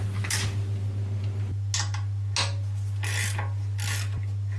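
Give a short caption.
Ratcheting wrench clicking as it works a fitting on the central lubrication oil hose, with a few sharper metallic clacks between strokes. A steady low hum runs underneath.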